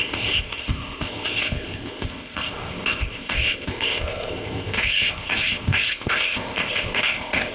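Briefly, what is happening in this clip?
A metal spoon scraping and knocking against a metal bowl and pan as cooked rice is pushed into a pan of frying vegetables, with repeated sharp clinks over a low sizzle.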